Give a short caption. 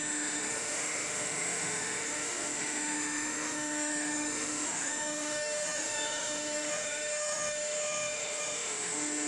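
CNC router spindle spinning up.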